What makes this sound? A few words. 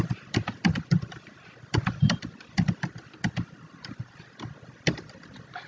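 computer keyboard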